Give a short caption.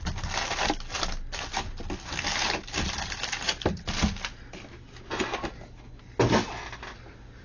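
Plastic wrapping torn off a trading-card hobby box, and its foil-wrapped packs pulled out and stacked on a table: crinkling and tearing with scattered clicks and knocks.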